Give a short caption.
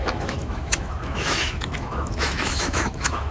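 Close-up eating sounds of a person chewing braised meat with the mouth open: many sharp wet clicks and lip smacks.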